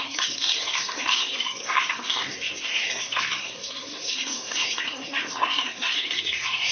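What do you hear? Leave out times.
Hot oil sizzling and crackling steadily as potato-wrapped chicken pieces deep-fry in a pan.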